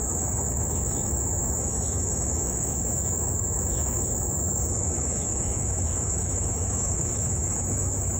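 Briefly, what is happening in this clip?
A steady chorus of summer insects: a continuous high-pitched buzz that never breaks, over a low background rumble.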